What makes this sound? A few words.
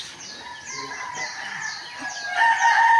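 rooster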